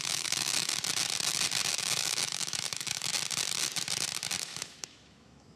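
Black Cat Bug Zapper firework fountain burning, a loud, dense crackling hiss of sparks. It dies away a little after four seconds in, with one last pop as it burns out.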